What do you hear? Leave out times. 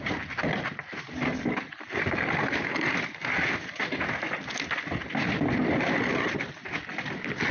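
Thin flat natural stone slabs clattering and knocking against one another as they are lifted off a stacked load on a truck bed, a dense, irregular run of sharp stone-on-stone knocks.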